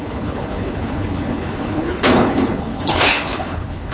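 Metal locker door knocking and clattering as it is pulled open: a sharp bang a little over two seconds in, then a second, lighter knock about a second later.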